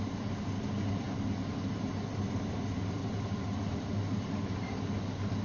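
Steady low hum of a running motor or appliance, with two faint clicks right at the start.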